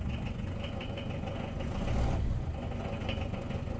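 Unimog diesel engine idling steadily at a freshly set idle speed, with a short louder patch about halfway through.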